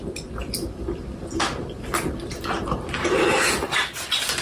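Eating sounds from a meal of cold kimchi noodle soup and dumplings: scattered soft clicks of utensils against dishes and wet mouth noises, with a longer wet noise about three seconds in.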